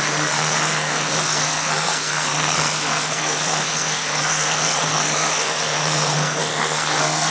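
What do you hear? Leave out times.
Antonov An-26 twin-turboprop transport running its engines on the ground: a steady propeller drone with a high turbine whine over it.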